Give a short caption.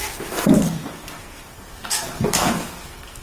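A wooden tenon being pushed down into a mortise in a timber beam for a first test fit: wood rubbing and scraping against wood.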